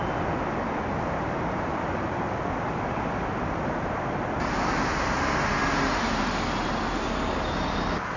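City street ambience: a steady hiss of road traffic, changing abruptly twice, about four and a half and about seven and a half seconds in.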